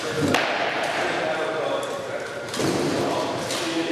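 Rattan sword and polearm blows striking a shield and armour. There is a sharp crack about half a second in and a heavier thudding blow near three seconds, both echoing in a bare, hard-walled court.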